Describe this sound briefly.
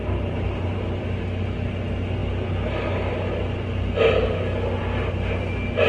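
O-scale Lionel Vision Line Challenger steam locomotive's onboard sound system over a steady low hum.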